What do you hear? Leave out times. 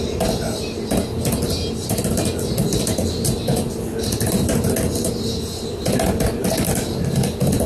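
Typing on a computer keyboard: runs of quick keystrokes with short pauses between them.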